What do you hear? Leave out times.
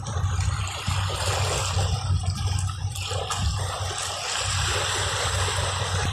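Small sea waves washing and trickling among shoreline rocks, a shifting watery rush over a steady low rumble.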